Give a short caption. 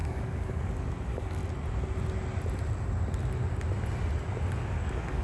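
Outdoor ambience: a steady low rumble of road traffic.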